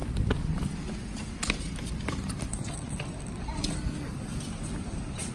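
Stroller wheels rolling over a concrete sidewalk with a steady low rumble, and footsteps and small clicks and knocks scattered throughout.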